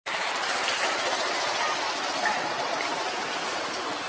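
Steady, even rushing outdoor background noise, starting about a quarter second in after a brief dropout to silence.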